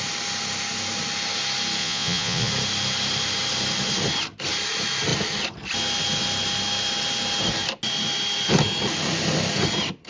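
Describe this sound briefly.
DeWalt cordless drill running under load with a steady whine as it bores 3/16-inch holes through a snowmobile running board and tunnel-support plate.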